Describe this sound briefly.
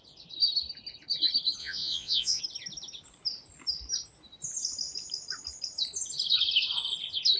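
Small songbirds singing: a busy run of high chirps and trills, phrase after phrase, with short gaps between.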